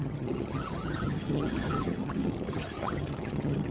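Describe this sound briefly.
Water lapping and splashing against a plastic kayak hull on choppy sea, with gusty wind noise on the microphone.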